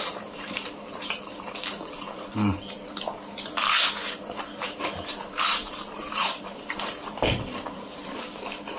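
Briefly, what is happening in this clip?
Close-miked eating sounds: two people chewing mouthfuls of rice and curry eaten by hand.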